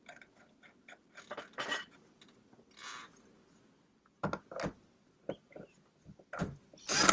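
Light metal clinks of a nut and washer being threaded by hand onto the steering-wheel shaft, then a few knocks as a Makita DTW450 cordless impact wrench is set on the nut. Near the end come two short bursts of the impact wrench hammering the nut tight.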